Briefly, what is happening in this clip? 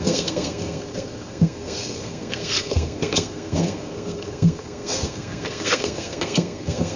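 Paper trading cards being slid and flipped through by hand: faint, irregular swishes and light taps of card against card.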